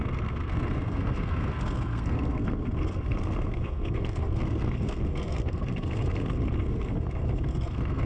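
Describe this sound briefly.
Steady wind rumble on the microphone mixed with tyre and road noise from an electric scooter riding along at speed.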